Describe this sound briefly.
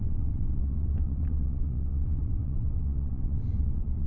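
Car driving at a steady speed, heard from inside the cabin: a steady low rumble of engine and tyre road noise, with a few faint ticks.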